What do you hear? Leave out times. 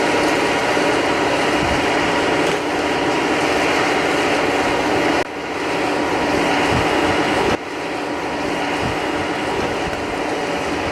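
Caterpillar M315 wheeled excavator's diesel engine and hydraulics running steadily while it works, with the occasional knock. The level drops and shifts suddenly several times.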